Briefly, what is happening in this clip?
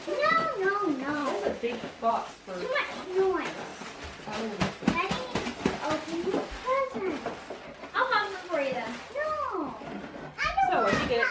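Children talking and exclaiming in high voices, with some crinkling of plastic packaging as a cardboard box is unpacked.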